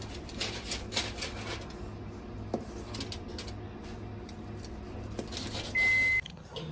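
Kitchen knife slicing through grilled beef steak on aluminium foil: repeated scrapes and crinkles as the blade cuts down into the foil, over a low steady hum. A short high beep about five and a half seconds in.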